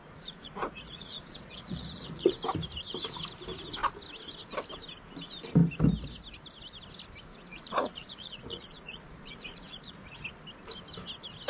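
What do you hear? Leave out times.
A domestic hen clucking while her chicks peep constantly in rapid, high chirps.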